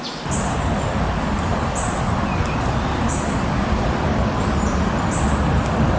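Outdoor ambience: a steady rushing background noise with a short, high-pitched chirp repeating about once a second.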